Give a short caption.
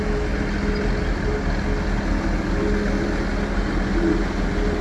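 ScotRail class 158 diesel multiple unit running, its diesel engines growing steadily louder as it draws closer.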